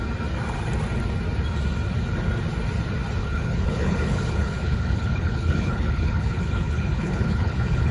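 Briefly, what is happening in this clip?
Union Pacific double-stack intermodal train's well cars rolling past steadily: a continuous low rumble of steel wheels on rail, with faint steady high tones above it.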